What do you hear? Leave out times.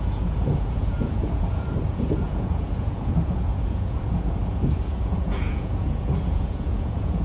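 Inside a Kawasaki & CSR Sifang C151A metro carriage under way: a steady low rumble of wheels on track.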